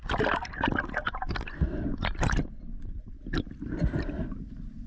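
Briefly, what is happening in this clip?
Water gurgling and sloshing over an underwater camera as the diver moves, in irregular surges broken by short clicks and crackles. Heard from underwater.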